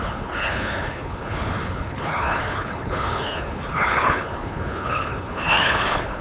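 A person breathing hard in short, faint huffs, about one a second, as if exerting during a workout.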